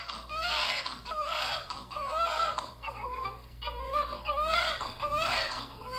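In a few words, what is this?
baby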